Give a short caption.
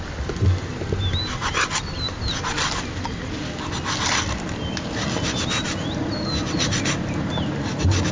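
Knife scoring a whole tilapia: irregular scrapes and taps of the blade cutting into the fish.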